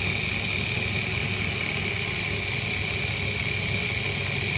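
Small brushed DC toy motors running together at speed, giving a steady high-pitched whine over a buzzing rattle.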